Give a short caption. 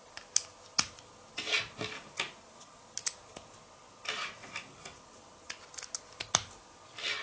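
Plastic K'nex pieces being handled and snapped onto a hub connector: a run of small, irregular clicks, with a few short scraping sounds as the pieces are pushed and rubbed together.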